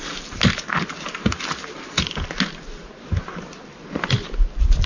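Scattered light clicks and knocks, irregularly spaced, about seven in all, with a low rumble starting near the end.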